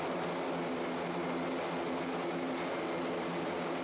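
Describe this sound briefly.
Airbus A400M military transport's four turboprop engines running as it taxis close by: a loud, steady propeller drone with several steady hum tones under a broad hiss.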